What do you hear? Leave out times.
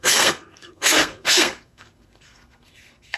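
A person blowing hard on a small wet RC receiver in five quick puffs of breath, clearing salt water from its exposed pins. A few faint clicks of wire connectors being handled follow.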